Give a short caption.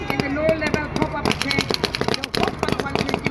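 Sustained small-arms and machine-gun fire from infantry in a simulated assault: rapid, dense bursts of shots with little pause throughout.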